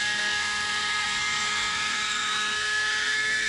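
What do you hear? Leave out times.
Homemade coaxial radio-controlled model helicopter with a Webra 50 two-stroke glow engine in flight: a steady high-pitched engine whine over the rotor noise.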